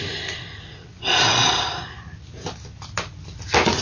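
A single soft breath, under a second long, about a second in, followed by a few faint ticks and a sharper click near the end as tarot cards are handled.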